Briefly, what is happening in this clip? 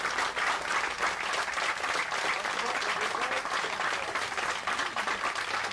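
Audience applauding: many hands clapping, dense and steady throughout.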